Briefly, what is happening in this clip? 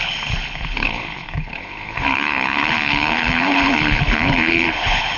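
Kawasaki KX450 four-stroke single-cylinder motocross engine ridden hard, its pitch rising and falling over and over as the throttle opens and closes.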